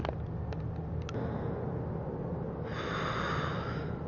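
A woman crying without words: a few small wet clicks of sniffling and lips, then a long, noisy sniff through the nose starting about three seconds in.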